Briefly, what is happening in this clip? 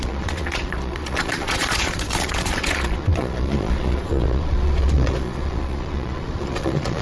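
Plastic packaging crinkling and rustling, with irregular clicks and knocks of bottles and clear plastic fridge bins being handled in an open refrigerator.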